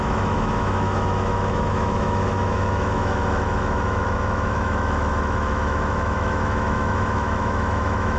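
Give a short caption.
Paramotor trike's engine and propeller running steadily, one even drone that holds the same pitch throughout.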